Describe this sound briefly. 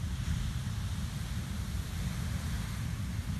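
Large ocean waves breaking and whitewater washing up the beach, a steady low rumble of surf mixed with wind on the microphone.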